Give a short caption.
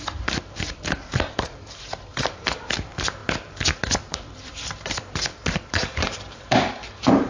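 A deck of tarot cards being shuffled by hand, the cards slapping and slipping against each other in a quick, irregular run of light clicks.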